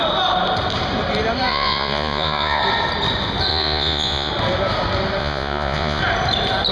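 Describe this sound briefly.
Basketball bouncing on a hardwood gym floor during play, with players' voices echoing through a large hall.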